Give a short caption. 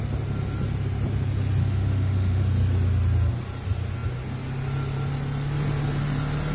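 Segway Villain side-by-side's engine running under way.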